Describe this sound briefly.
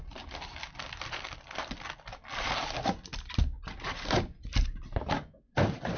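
Foil trading-card packs crinkling and a cardboard box lid being handled as the packs are pulled out of a hobby box and stacked, in irregular rustles, tears and light thunks.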